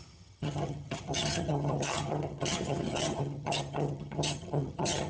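Ratchet wrench clicking in quick back-strokes, about two to three a second, starting about half a second in, as the fuel tank strap bolts are tightened to pull the tank up against its seal.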